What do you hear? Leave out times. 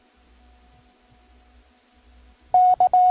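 Morse code from a cassette practice tape, a single steady tone keyed on and off.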